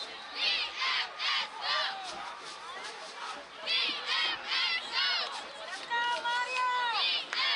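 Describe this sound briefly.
Cheerleaders shouting a rhythmic chant in high voices, in runs of four or five sharp syllables, over chatter from the crowd.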